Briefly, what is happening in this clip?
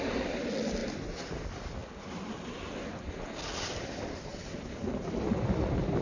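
Wind rushing over a phone's microphone while moving downhill, mixed with the scraping hiss of sliding on packed snow.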